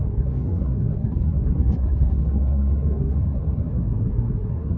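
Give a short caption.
Car driving on a city street.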